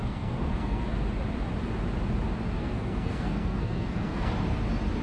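Railway platform ambience beside a standing EMU local train: a steady low rumble with passengers' voices in the background.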